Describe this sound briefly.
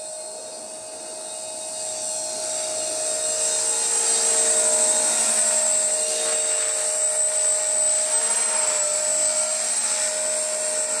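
Walkera V450D03 electric RC helicopter in flight: a continuous whine of its brushless motor and rotors, with a steady high tone over a set of pitches that glide up and down as it manoeuvres and passes.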